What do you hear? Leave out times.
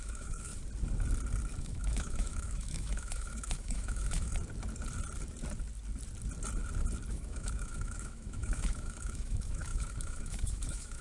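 Mountain bike ridden over a rough dirt track, heard from a camera mounted on the rider: a steady low rumble of wind and ride vibration on the microphone, with frequent rattling clicks from the bumpy ground.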